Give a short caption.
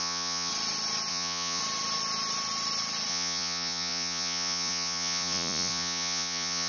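Wood-Mizer LT35 hydraulic sawmill running steadily under load, its band-saw blade cutting along a squared timber and throwing out sawdust.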